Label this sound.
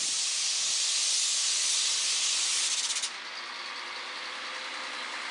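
train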